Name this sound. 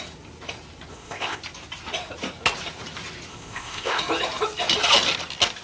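footsteps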